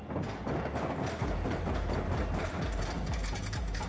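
Kobelco mini excavator's diesel engine running steadily, with a few short knocks from the machine.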